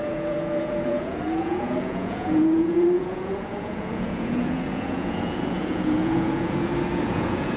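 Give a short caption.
London Underground Jubilee Line 1996 Stock train pulling away and accelerating: its traction equipment whines in a series of rising pitch glides that step upward.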